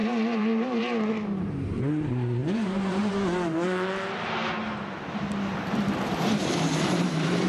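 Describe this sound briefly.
Rally cars, among them a Mitsubishi Lancer Evolution WRC, passing one after another at speed. Their turbocharged four-cylinder engines rev up and down through gear changes, the pitch rising and falling again and again.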